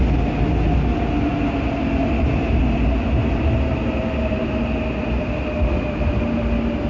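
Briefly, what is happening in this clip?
A Seoul Subway Line 3 electric train braking to a stop at the platform.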